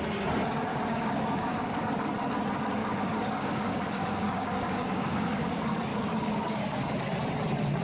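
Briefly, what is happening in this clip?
A pro-street 1972 Chevelle SS drag car's V8 engine idling steadily as the car rolls slowly along.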